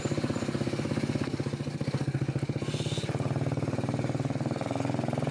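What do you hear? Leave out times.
Small motorcycle engine running steadily while riding with three people aboard.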